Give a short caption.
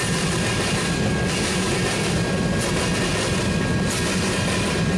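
Covered hopper cars of a long freight train rolling past at close range.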